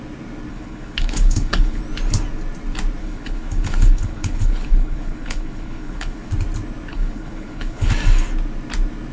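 Irregular clicks and taps of a computer keyboard and mouse, with a brief rustle about eight seconds in.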